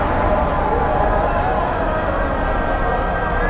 Istanbul, Tarlabasi - Sound of prayer from the roof on the 5th floor
12 August, 22:00